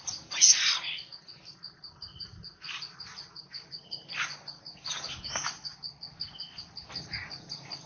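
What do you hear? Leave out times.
Insects droning steadily at two high pitches with a fine, fast pulse. Short chirps and clicks are scattered over it.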